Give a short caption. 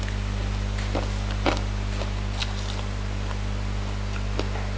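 Close-up eating sounds: scattered wet clicks, smacks and crunches of chewing raw greens and papaya salad eaten by hand.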